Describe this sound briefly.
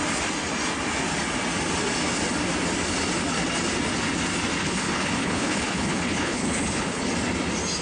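Freight wagons rolling past on the yard tracks: a steady rumble with occasional clicks from the wheels.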